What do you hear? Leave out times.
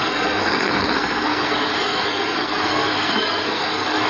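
Kenwood electric hand mixer running, its beaters whipping a thick cream-and-sugar mixture.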